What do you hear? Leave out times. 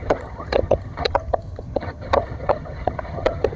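A car's suspension and cabin knocking and rattling over a potholed road.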